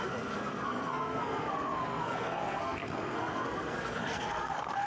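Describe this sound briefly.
Police car siren wailing.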